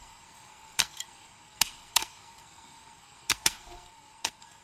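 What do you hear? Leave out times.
Hand hoes striking into loose soil.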